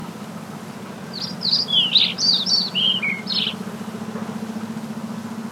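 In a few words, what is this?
bird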